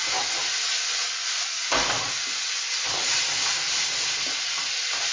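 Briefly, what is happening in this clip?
Mixed grains sizzling in a frying pan and being stirred with a wooden spoon, a steady hiss with soft scraping.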